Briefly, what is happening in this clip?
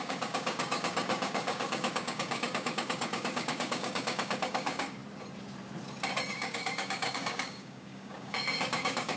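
Excavator-mounted hydraulic breaker hammering concrete in rapid, evenly spaced blows, in three bursts with short pauses.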